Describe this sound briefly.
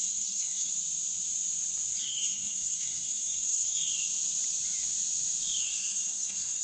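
Steady high-pitched drone of insects.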